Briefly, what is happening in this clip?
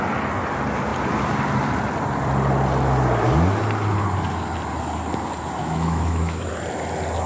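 Cars passing one after another on the road, their engine and tyre noise swelling and fading, heard from a bicycle. Under them is the clatter of the bike riding over a bumpy grass verge.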